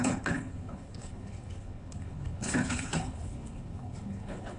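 Steel spoon clinking and scraping against a stainless-steel kadhai while cooked ridge gourd is scooped out into a small steel bowl, in two short clusters about a second and about two and a half seconds in.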